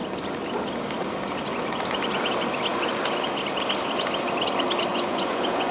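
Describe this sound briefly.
A flock of European goldfinches twittering.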